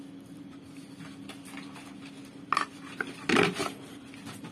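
A metal spoon knocking against a stainless steel mixing bowl: one sharp ringing clink a little past halfway, then a louder cluster of clatters a moment later. A faint steady hum runs underneath.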